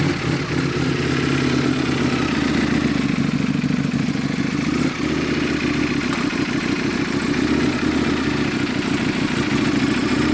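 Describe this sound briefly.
Ducati Panigale V4 engine started through a full titanium Akrapovic exhaust with the baffles removed.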